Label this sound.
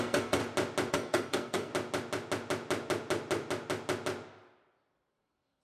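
hammer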